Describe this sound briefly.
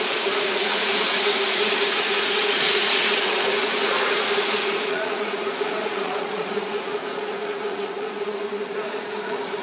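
A honeycomb-board corner-rounding machine with a vertical band-saw blade runs with a steady hum.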